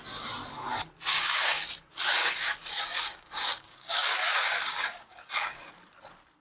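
Plastic bag rustling and crinkling in irregular bursts as a hand rummages through it.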